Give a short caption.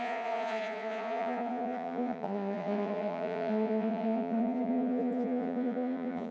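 Rally car engines on gravel stages, a run of short clips: engines revving hard, dropping and picking up again as the cars slide through corners.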